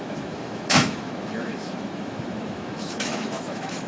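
A single sharp clack about a second in, the loudest sound, over steady background noise, with a softer rustling clatter near the three-second mark.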